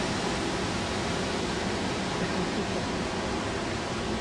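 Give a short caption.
High Force waterfall on the River Tees: a steady, unbroken rush of falling water.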